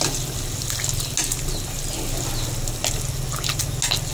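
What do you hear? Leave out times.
Metal ladle clinking and scraping against a stainless steel soup pot and a plate as greens are pushed into the pot and the soup is stirred.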